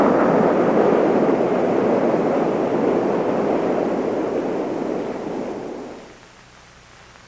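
Steady rushing wind noise that fades away about five and a half seconds in.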